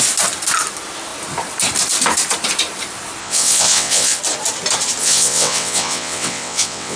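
A dog gnawing a hard dried chew stick, making irregular cracking and crunching clicks.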